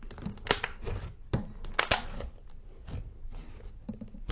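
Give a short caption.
Fingers pressing and kneading thick, fluffy white slime, giving irregular squishing crackles.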